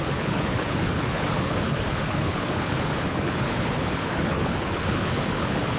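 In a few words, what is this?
river rapids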